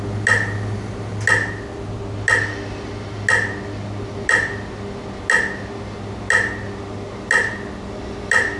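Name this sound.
metronome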